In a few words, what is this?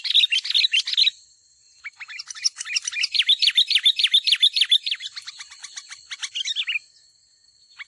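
bulbul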